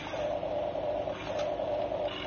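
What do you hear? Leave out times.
Huina 1550 RC excavator's small electric gear motors whining as the cab slews and the boom moves, starting and stopping in a string of short bursts over a steady low hum.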